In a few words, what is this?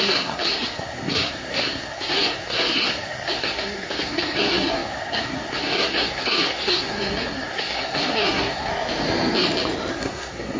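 metal detector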